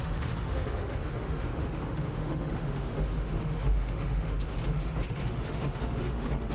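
Automatic car wash tunnel equipment heard from inside the car: steady low rumble with a dense wash of spray and brush noise against the body during the triple foam stage.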